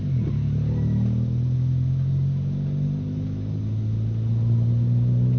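Motor vehicle engine running steadily while driving along the road, heard from on board; its pitch falls right at the start, then holds and rises slightly near the end.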